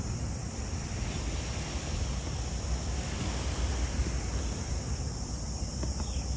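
Wind buffeting the microphone in a steady low rumble, with a couple of faint clicks, about a third of half a second in and near the end, from the cooler's plastic strap buckle being handled.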